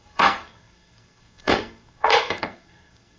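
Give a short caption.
A ball-peen hammer tapping a steel punch on a wooden workbench, knocking apart an old dividing-head index plunger.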